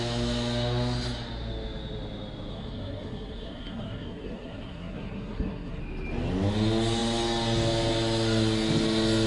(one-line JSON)
{"title": "walsdorf, gaardewee, street construction", "date": "2011-09-18 16:25:00", "description": "In the village at noon. The sound of a passing by construction wagon and other engines that are busy working on a new street surface.\nWalsdorf, Gaardewee, Straßenarbeiten\nGegen Mittag im Dorf. Das Geräusch von einem vorbeifahrendem Baufahrzeug und andere Motoren, die fleißig an einem neuen Straßenbelag arbeiten.\nWalsdorf, Gaardewee, travaux urbains\nMidi au village. Le bruit d’un véhicule de travaux qui passe et d’autres engins occupés à réaliser un nouveau revêtement pour la chaussée.", "latitude": "49.93", "longitude": "6.17", "altitude": "395", "timezone": "Europe/Luxembourg"}